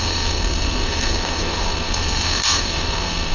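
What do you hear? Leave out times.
A few scattered clicks of a computer mouse and keyboard.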